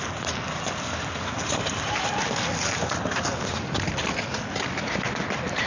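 Running footsteps on a dirt ground, many short irregular steps of several people.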